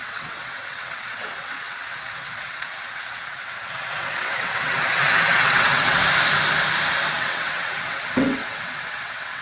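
Vegetables and vermicelli sizzling in a hot pan. About three and a half seconds in, water is poured into the pan and a loud rushing sizzle swells, peaks a couple of seconds later, then dies back to the steady sizzle.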